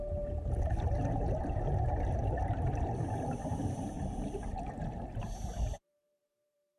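Underwater ambient noise heard through a camera in an underwater housing: a low rumble with crackling water noise, cutting off suddenly about five and a half seconds in.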